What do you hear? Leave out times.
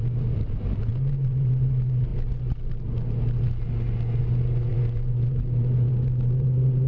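Ford Focus RS MkII's turbocharged 2.5-litre five-cylinder engine with a Milltek exhaust, heard from inside the cabin while driving, revs rising and falling.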